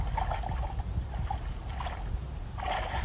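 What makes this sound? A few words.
water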